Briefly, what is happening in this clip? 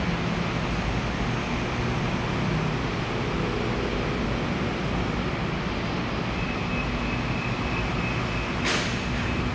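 MRT Yellow Line monorail train standing at an elevated station platform, its steady hum and air noise throughout.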